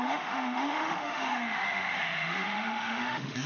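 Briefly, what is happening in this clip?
Drift car's engine revving hard, its pitch repeatedly dropping and climbing as the throttle is worked through a slide, over tyre screech.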